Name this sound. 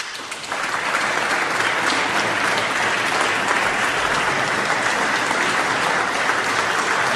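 applause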